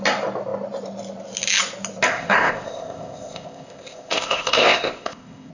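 Toy play-food pieces handled on a wooden cutting board: a handful of short scraping, clattering bursts at uneven intervals, the loudest cluster near the end.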